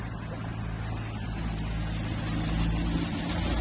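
A steady low engine-like hum, growing gradually louder.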